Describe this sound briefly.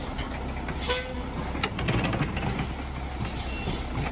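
Mack MR front-loader garbage truck running, its low engine rumble steady under a series of sharp metal bangs and clanks spread through the stretch.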